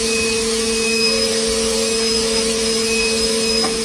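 A 5-axis CNC machining centre running with a steady hum made of two tones, one an octave above the other, and a fainter high whine over a light hiss.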